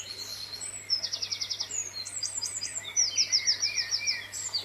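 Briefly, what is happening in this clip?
Birdsong: several birds chirping, with fast trills in two spells that are the loudest moments. A faint steady low hum runs underneath.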